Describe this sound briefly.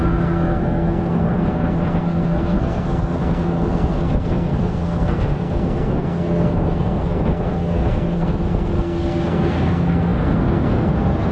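Fishing boat's motor running steadily under way, with wind buffeting the microphone.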